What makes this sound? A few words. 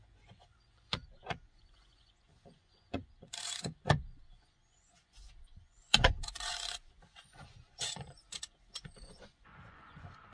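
hand tool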